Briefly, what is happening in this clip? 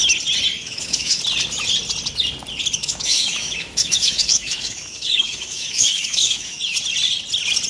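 A large flock of budgerigars chattering and chirping continuously in a dense, high-pitched twitter, with wings fluttering now and then as birds flit about.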